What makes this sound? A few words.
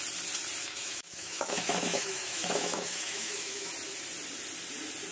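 frying food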